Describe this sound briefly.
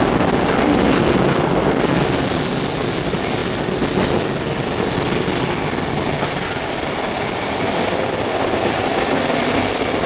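CityRail R set double-deck electric suburban train running, heard from inside the carriage: a continuous rumble of wheels on the rails with a few sharp knocks.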